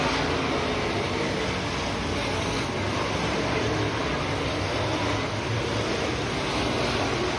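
Several dirt-track race cars' engines running at speed around the track, heard from the grandstand as one steady, dense wash of engine noise with no single car standing out.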